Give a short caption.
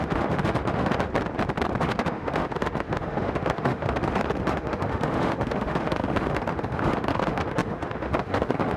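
Wind rushing over the microphone together with the road noise of a moving vehicle: a steady, unbroken rush.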